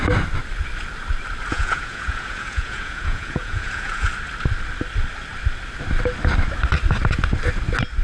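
Steady rush of flowing river water with a low rumble, broken by scattered sharp knocks and clicks, a cluster of them near the end, the loudest just before it closes.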